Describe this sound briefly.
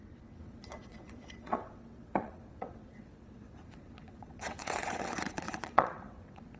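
Crinkling and tearing of a plastic single-serve drip coffee packet, and the rustle of its paper filter bag being unfolded and hooked over a ceramic mug. The crackles come in irregular bursts.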